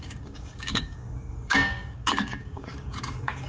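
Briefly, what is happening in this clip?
Irregular metal clicks and clinks.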